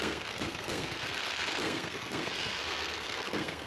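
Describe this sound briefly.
Fireworks display: aerial shells bursting in a rapid, near-unbroken string of bangs that overlap one another.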